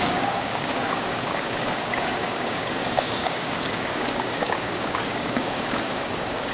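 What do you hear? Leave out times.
Steady outdoor hiss with scattered faint clicks and rustles as a bulldog noses and pulls at pea plants.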